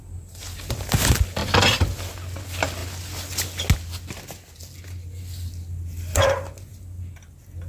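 Rustling and scraping noises of a handheld camera moved through garden foliage, with one sharp click near the middle and a shorter burst a little later, over a faint steady low hum.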